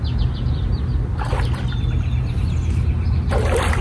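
A hooked bass splashing at the surface of the water twice, the second splash louder, over a steady low rumble, with small birds chirping faintly.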